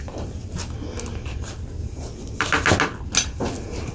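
Hands kneading sticky glue-and-sand slime with instant snow mixed in, in a plastic bowl: faint sticky crackling and rustling, with a quick cluster of sharp crackles about two and a half seconds in.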